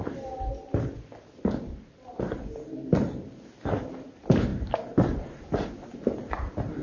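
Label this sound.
footsteps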